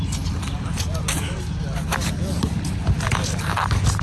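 Outdoor basketball court ambience: faint distant voices and several separate sharp thuds of a basketball bouncing on asphalt, over a low steady rumble.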